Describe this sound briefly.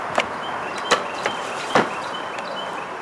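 A few sharp knocks and clacks as a bus window's metal sash frame and glass pane are handled and set down on a work surface; four knocks in all.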